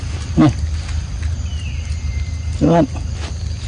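Two short, low vocal sounds about two seconds apart, the first falling in pitch, over a steady low rumble. A faint falling whistle, like a bird's, comes between them.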